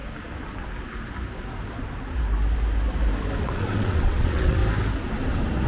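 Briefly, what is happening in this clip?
A city bus passes close by on the street.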